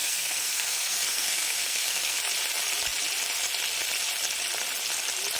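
A piece of katla fish frying in hot mustard oil in a kadhai: a steady, dense sizzle with fine crackling.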